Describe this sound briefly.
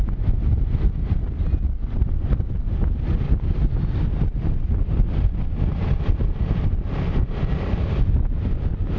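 Maxi-scooter engine running while riding.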